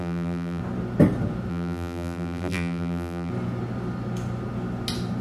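A glass tasting glass set down on a table with a sharp knock about a second in, followed by two fainter clicks, over a steady low room hum.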